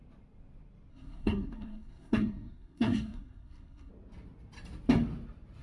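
Four sharp knocks with short decaying tails: three in quick succession from about one and a half seconds in, then a louder one about five seconds in.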